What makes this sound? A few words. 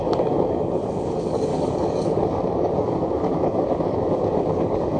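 furnace burner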